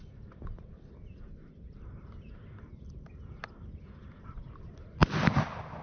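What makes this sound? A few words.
shotgun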